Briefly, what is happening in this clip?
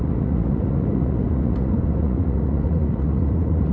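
Airbus A321 cabin noise at a window seat: a steady, loud low drone from the jet engines and air, unchanging throughout, with a faint steady high whine above it.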